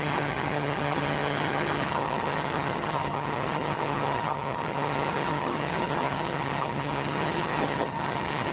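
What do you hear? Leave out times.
Diesel railcar running, heard through an open window: a steady engine drone over wheels clicking across rail joints.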